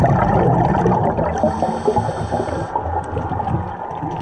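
Muffled underwater sound picked up by a diving camera: gurgling, crackling water noise from a scuba diver's exhaled bubbles, with a brief hiss of bubbles about two seconds in.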